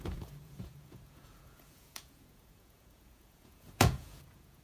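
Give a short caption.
Sharp knocks and clicks of small hard plastic toy balls hitting and bouncing on a laminate floor as a cat chases them.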